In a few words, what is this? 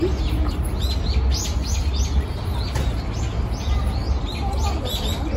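bird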